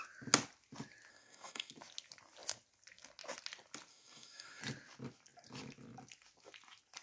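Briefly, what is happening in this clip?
Several beagle puppies lapping and smacking at wet puppy mash in a stainless-steel saucer bowl: a steady patter of irregular wet clicks and slurps.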